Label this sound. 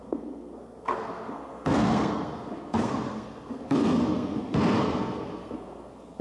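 basketball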